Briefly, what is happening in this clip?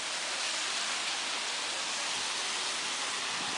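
Road traffic on a wet street: rising and falling swells of tyre hiss as vehicles pass.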